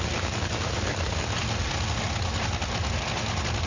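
Nitromethane-burning Top Fuel dragster engine, a supercharged V8, running at idle in the staging lanes with a dense, rapid crackle of firing pulses over a deep rumble.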